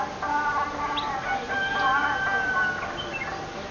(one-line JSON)
{"title": "Nullatanni, Munnar, Kerala, India - dawn Munnar - over the valley 3", "date": "2001-11-06 17:42:00", "description": "dawn Munnar - over the valley part 3. All the Dawn Munnar parts are recorded in one piece, but to cut them in peaces makes it easier to handle.\nMunnar is situated in a lustfull green valley surrounded by tes bushes. Munnar istself is a rather small and friendly town. A pleasant stay is perhaps not garanteed, but most likely.", "latitude": "10.09", "longitude": "77.06", "altitude": "1477", "timezone": "Asia/Kolkata"}